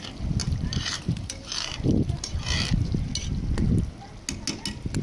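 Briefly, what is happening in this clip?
Metal ladle stirring stew in a metal cooking pot, scraping and clinking against the pot in short repeated strokes.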